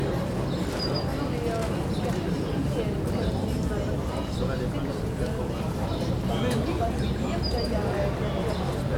Place Victor Hugo, Saint-Denis, France - Outside Cafe Le Khédive
This recording is one of a series of recording, mapping the changing soundscape around St Denis (Recorded with the on-board microphones of a Tascam DR-40).